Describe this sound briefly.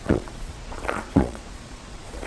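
A person gulping beer from a can.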